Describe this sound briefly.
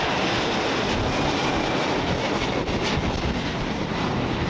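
Boeing 767 twinjet airliner climbing out just after takeoff, its two jet engines at takeoff power giving a loud, steady rumble with a crackling low end.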